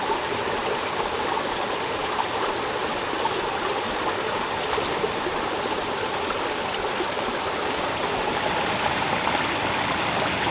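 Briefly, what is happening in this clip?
Small rocky forest stream running.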